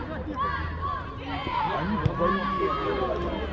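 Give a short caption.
Players and coaches shouting and calling to one another across an outdoor football pitch, their words indistinct.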